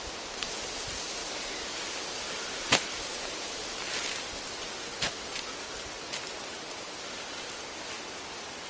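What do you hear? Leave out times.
Short-handled shovel digging into damp, peaty turf.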